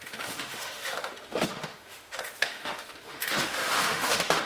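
Rummaging in a box of goods: rustling and scraping of packaging, with a few short knocks as items are handled and pulled out.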